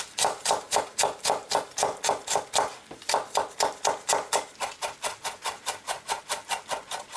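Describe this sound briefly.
Chef's knife cutting peeled ginger on an end-grain wooden cutting board.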